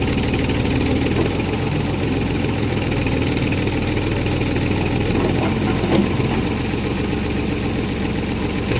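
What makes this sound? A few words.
backhoe engine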